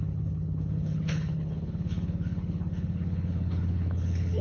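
A low, steady motor rumble with a fast, even throb.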